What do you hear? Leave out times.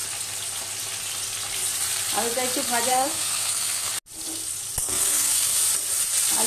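Potato wedges frying in hot oil in a metal kadai: a steady sizzle, stirred with a metal spatula.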